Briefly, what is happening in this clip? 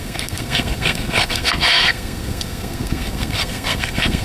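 Knife slicing a lemon on a wooden cutting board.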